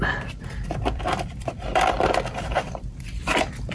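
Hands handling sleeved trading cards and plastic top loaders in a cardboard storage box: soft rustling and light plastic clicks, with a sharper click about three and a half seconds in.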